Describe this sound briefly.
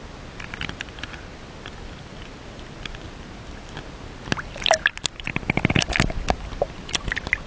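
Seawater sloshing and splashing around a camera at the sea surface, with sharp irregular clicks and knocks.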